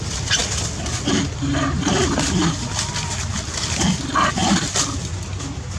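Macaques giving a run of short, harsh calls and grunts for about four seconds, fading out near the end.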